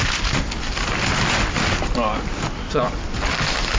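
Plastic building-material bag rustling and crinkling as it is handled, with a couple of short spoken words in the second half.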